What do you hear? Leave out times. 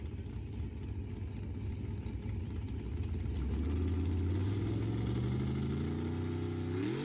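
Mud-racing trucks' engines revving hard down the mud track, the pitch climbing and falling back as each truck pulls through. It comes as several short runs, one after another, with abrupt cuts between them.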